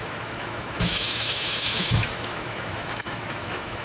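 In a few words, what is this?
water tap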